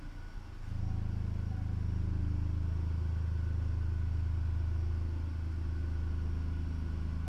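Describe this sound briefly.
Ford Fiesta MK8 ST's 1.5-litre three-cylinder turbo engine running at low speed through its Scorpion GPF-back exhaust as the car is driven onto a rolling-road dyno.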